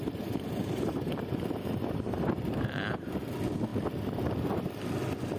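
Steady, loud rumble of wind buffeting the microphone outdoors, with no clear engine tone.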